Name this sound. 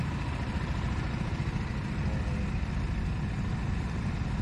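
go-kart engine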